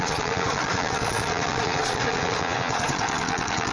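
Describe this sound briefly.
Honda petrol engine driving a trolley-mounted road dust blower, running steadily at speed under a loud rush of air from the blower. A few sharp ticks sound over it at irregular intervals.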